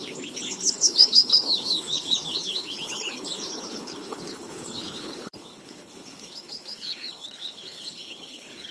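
Willow warbler singing its descending cadence of short sweet notes. The first phrase, loud and clear, is recorded on a smartphone through a plantpot parabolic reflector. After an abrupt cut about five and a half seconds in, a second phrase comes much fainter, recorded on the iPhone alone without the reflector. Steady low background noise runs under both.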